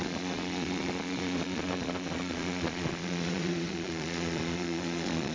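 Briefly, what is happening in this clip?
Motorcycle engine running steadily while riding, picked up by a camera mounted on the bike behind the windshield, over a haze of wind and road noise.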